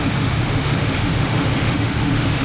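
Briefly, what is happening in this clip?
Sport-fishing boat under way: a loud rushing of water and wind over the low hum of its engines.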